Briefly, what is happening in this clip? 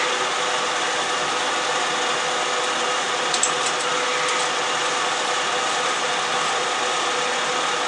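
Metal lathe running with a steady motor-and-gearbox hum.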